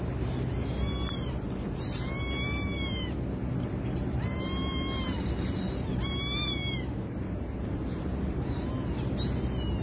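Kitten meowing repeatedly in distress with its head stuck inside a plastic pipe: about six calls, each about a second long, rising and then falling in pitch. A steady low background noise runs underneath.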